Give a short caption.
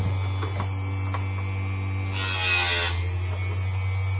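Chicago Electric electric chain sharpener's motor humming steadily.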